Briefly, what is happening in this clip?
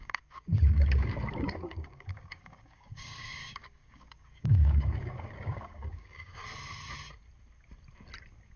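A scuba diver breathing through a regulator underwater.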